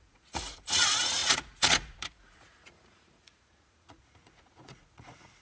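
Cordless impact driver briefly spinning a screw into a plastic dashboard: a short blip, then a run of under a second starting about half a second in, and a quick final burst. After that come only faint clicks as it is handled.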